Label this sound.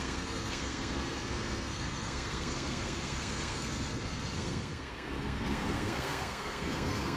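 engine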